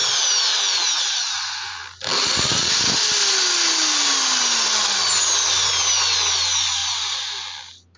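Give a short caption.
Electric drill boring small pilot holes into the wooden side of a drawer in three bursts, its whine falling in pitch during each run.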